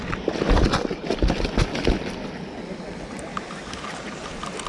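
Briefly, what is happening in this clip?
A carp being handled in a landing net on a wet unhooking mat.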